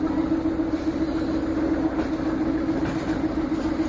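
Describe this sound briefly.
Train passing close by: a diesel locomotive running past hauling a crane and flat wagons.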